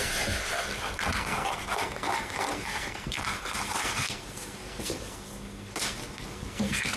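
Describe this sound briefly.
Plastic and paper packaging crinkling and rustling, with scattered light taps, as a diamond painting canvas is handled.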